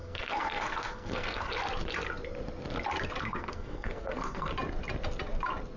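Soaked chana dal poured from a plastic bowl into a pan of water, splashing and plopping in uneven spurts that start about half a second in.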